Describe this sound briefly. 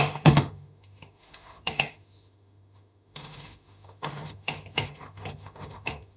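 A paper towel rustles and rubs inside a Dyson vacuum cleaner's plastic floor head as it is wiped clean, mixed with the clicks and knocks of the head being handled.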